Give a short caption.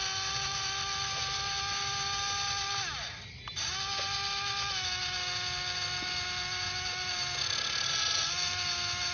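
Small electric motor of a DIY toy tractor running with a steady whine whose pitch shifts a little as the load changes.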